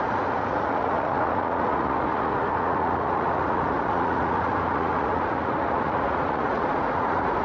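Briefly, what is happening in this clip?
City street traffic noise: a steady, dense wash of vehicles on the road.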